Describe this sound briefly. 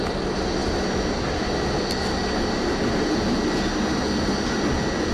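R44 subway car running at speed, heard from inside the car: a steady, loud rumble of the wheels on the rails with a high, steady whine over it.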